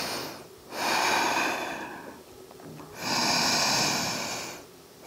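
A woman breathing slowly and deeply in and out while holding downward-facing dog: four soft, airy breaths, each about a second and a half long, with short pauses between them.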